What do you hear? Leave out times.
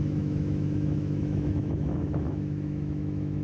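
Gasoline engine of a small motorboat running steadily at an unchanging pitch.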